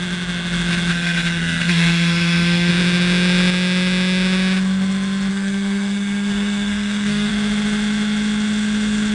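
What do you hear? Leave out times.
Motorcycle engine running at a steady cruise, its note rising and falling slowly with the throttle, with wind noise rushing over the microphone.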